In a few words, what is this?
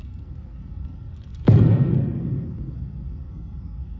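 thud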